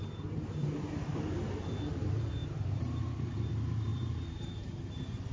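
Motorcycle engine running steadily at low revs, with road and wind noise, as the bike rides on and turns onto the highway.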